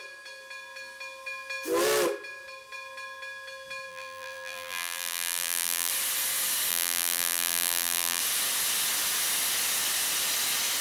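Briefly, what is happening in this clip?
Steam locomotive No. 98, a 4-4-0, standing with steam hissing steadily.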